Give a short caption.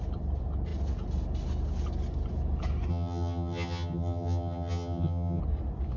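Biting and chewing a fried chicken sandwich.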